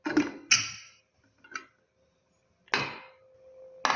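Aluminium pressure cooker being opened: metallic clicks and clinks as the weight is lifted off the vent, then louder clanks of the lid being worked free and lifted, the loudest about three seconds in and another near the end. There is no steam hiss, so the pressure has already gone down.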